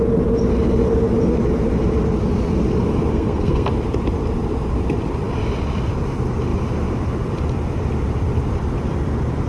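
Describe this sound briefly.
Small electric boat motor running with a steady hum over a low rumble.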